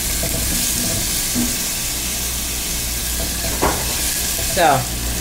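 Chopped fresh garlic sizzling steadily in olive oil in a saucepan, stirred with a silicone spatula. It is a gentle sauté sizzle, the pan hot enough to sizzle but not so hot as to burn the garlic.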